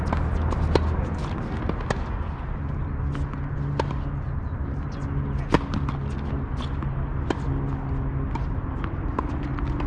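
Tennis ball struck by rackets and bouncing on the court during a rally: short sharp pops about once a second, the loudest about five seconds in, over a steady low hum.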